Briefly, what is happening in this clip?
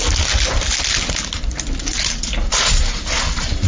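A Jindo dog chewing, shaking and tossing a green plush crinkle toy: irregular crinkling and rustling.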